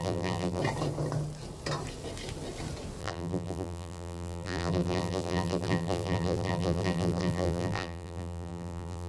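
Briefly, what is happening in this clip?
Steel ladle scraping rapidly around a wok of frying onions and green chillies, in two bouts of stirring over a steady sizzle.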